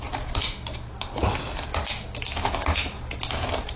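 Utility knife blade cutting through a worn Adidas Boost midsole: an irregular run of sharp clicks and scratching strokes as the blade works through the foam, with a few louder snaps along the way.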